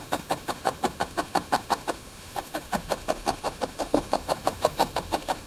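A felting needle stabbing repeatedly into wool on a pad: a faint, fast, even run of soft clicks, about six or seven a second, with a short break midway.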